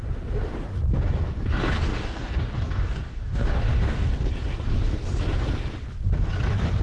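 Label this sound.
wind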